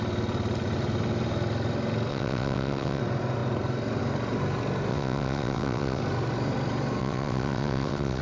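Quad bike (ATV) engine running steadily as it is ridden along a rough dirt track, a constant low engine hum with no change in speed.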